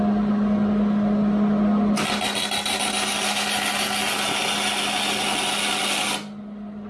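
Wire-feed MIG welder laying a tack weld on steel: the arc runs for about four seconds, starting about two seconds in and cutting off suddenly, over a steady low hum.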